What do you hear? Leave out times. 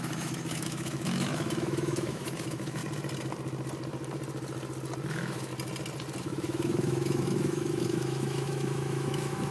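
Small dirt-bike and quad engines running and revving.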